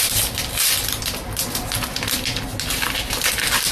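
A foil trading-pack wrapper being torn open and crinkled by hand: irregular, crackly tearing and rustling, loudest in the first second and then softer and sparser.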